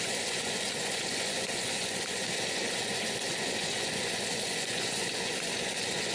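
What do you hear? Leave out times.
Dry brush burning on a campfire.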